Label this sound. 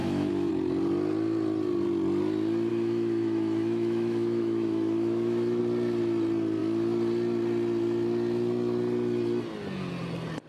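ATV engine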